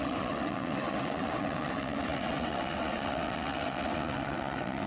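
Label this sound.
helicopter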